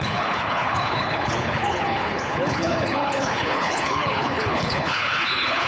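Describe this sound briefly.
Busy indoor volleyball hall: a steady din of many overlapping voices and shouts, with scattered sharp ball hits and bounces.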